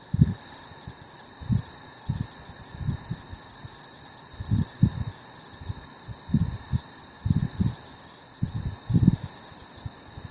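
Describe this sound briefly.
A steady high-pitched trill with a fast pulse, continuing in the background.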